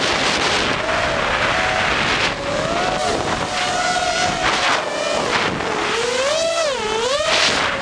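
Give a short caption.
ZMR250 racing quadcopter's Cobra 2204 1960 kV brushless motors and 5045 bullnose props whining, the pitch rising and falling with the throttle, heard from the camera on board with wind rushing over its microphone.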